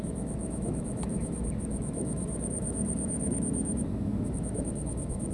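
A high, steady insect trill that breaks off briefly about four seconds in, over a low rumbling noise.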